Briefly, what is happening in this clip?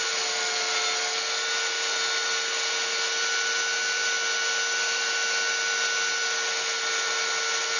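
Electric chainsaw in an Alaskan chainsaw mill ripping a log lengthwise, its motor running with a steady whine under load.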